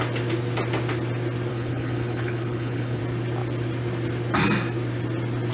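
A steady low hum with a few faint clicks, and one short, louder knock about four and a half seconds in.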